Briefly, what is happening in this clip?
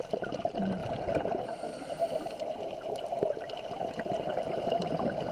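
Scuba diver breathing through a regulator underwater.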